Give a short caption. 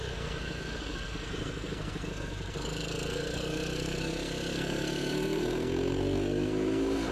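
The 454 cc Arctic Cat Bearcat single-cylinder four-stroke engine of a mini monster truck, breathing through a shortened car muffler, running under load as the truck drives off and speeds up. Its pitch climbs, breaks off and climbs again several times.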